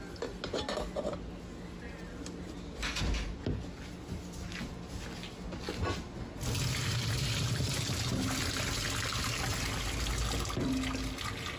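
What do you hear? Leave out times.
A few clinks and knocks of the metal pot and lid as the pot of boiled potatoes is lifted and carried.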